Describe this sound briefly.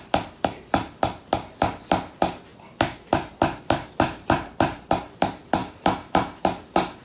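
Wooden drumsticks playing a snare drum exercise on a rubber practice pad.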